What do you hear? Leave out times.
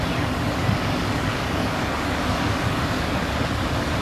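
Steady low rumble of the passenger cruise ship's engines and hull moving through the water as it passes close by.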